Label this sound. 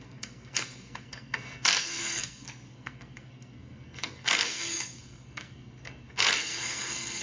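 impact driver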